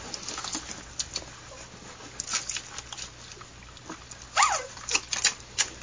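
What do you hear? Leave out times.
Three-week-old Standard Schnauzer puppies nursing: many quick wet sucking and smacking clicks, with a few short squeaks.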